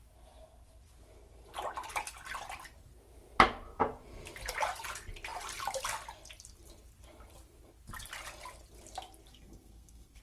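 Water from a bathroom tap splashing in three short bursts as a safety razor is rinsed, with two sharp knocks close together about three and a half seconds in, the loudest sounds.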